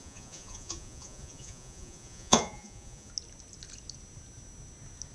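Lemon juice poured from a measuring cup into a glass mixing bowl of olive oil, with faint splashing and drips. A single sharp clink with a short ring about two and a half seconds in.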